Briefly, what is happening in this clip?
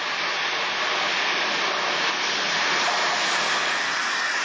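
Electric passenger train with double-deck coaches passing at speed.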